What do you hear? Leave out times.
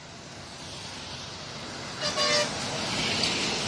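Highway traffic passing close.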